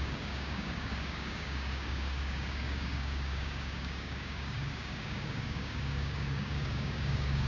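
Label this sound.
rain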